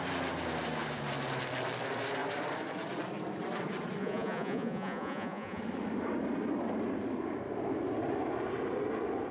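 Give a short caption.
A CF-18 Hornet twin-jet fighter and a P-40 Kittyhawk propeller fighter flying past in formation.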